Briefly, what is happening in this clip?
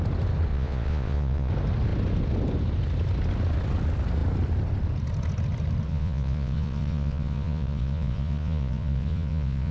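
Propeller biplanes taxiing, their piston engines running in a steady low drone.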